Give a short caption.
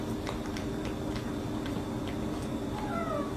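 Ragdoll cat eating from a stainless steel bowl.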